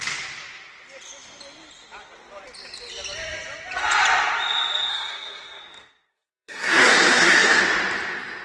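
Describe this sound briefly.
Indoor volleyball rallies in a gym hall: the ball being struck and bouncing, players calling out, and three short referee whistle blasts.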